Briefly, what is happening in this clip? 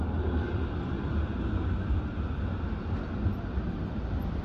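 Steady city traffic noise with a deep rumble, from trams and cars moving around a busy square.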